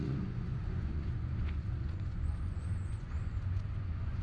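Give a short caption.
Outdoor city ambience: a steady low rumble of distant road traffic, with faint voices now and then.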